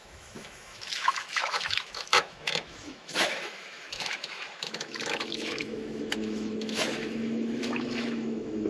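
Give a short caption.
Water splashing and trickling.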